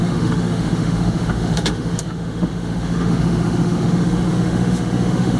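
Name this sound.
truck engine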